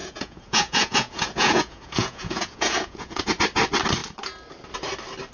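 Razor saw cutting through a block of hard-grade balsa foam with quick back-and-forth strokes, about two to three a second, starting about half a second in.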